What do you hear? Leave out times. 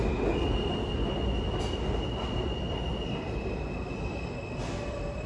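New York City subway train moving through the station with its wheels squealing on the rails: a high steady squeal that steps up in pitch and later drops back, over a steady rumble, with a couple of sharp clicks.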